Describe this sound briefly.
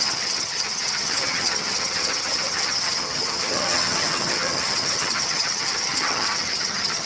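ST-110 brush tufting machine running: a fast, steady mechanical clatter of its cams and linkages, with a bright high-pitched edge and an even level.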